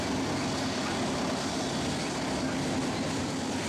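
Loaded coal hopper cars of a freight train rolling past, steady noise of steel wheels on the rails.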